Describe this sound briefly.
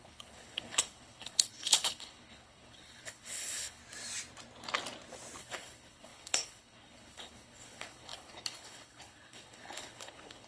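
Wooden toy trains being handled and pushed along wooden track: irregular small clicks and clacks of wooden cars knocking together and wheels rolling over the track, with a few sharper knocks.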